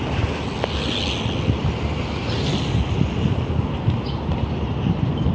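Wind rumbling and buffeting on a handheld phone's microphone over a steady outdoor background hiss, with a brief rise in the hiss about one and a half seconds in.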